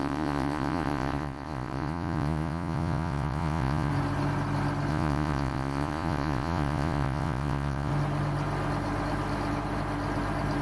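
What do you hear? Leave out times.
1988 International F2554 dump truck's diesel engine running steadily, driving the PTO hydraulic pump as the barrel dump bed is raised on its rams.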